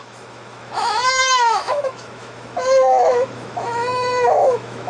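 Young baby fussing and crying in short wails, one after another, after a short pause near the start, while she strains to roll over.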